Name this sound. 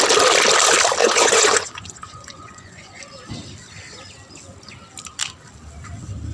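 water sloshing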